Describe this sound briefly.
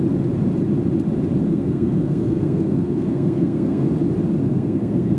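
Steady cabin noise of a Boeing 737-800 in flight, heard from a rear seat: a constant low rumble from its CFM56 engines and the airflow over the fuselage.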